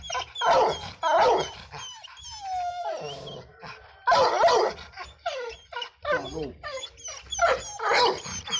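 A dog barking repeatedly and loudly, about two barks a second, with a short pause about two and a half to three and a half seconds in.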